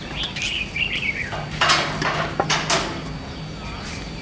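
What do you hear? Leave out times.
Sharp clinks and knocks from monks' alms bowls as food is put into them and the lids are handled, about five in all and the loudest sounds, with small birds chirping throughout.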